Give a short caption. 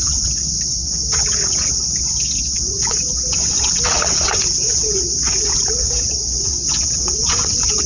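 Scattered clicks and knocks of live shrimp and small fish being shaken from a mesh net bag into a plastic bucket.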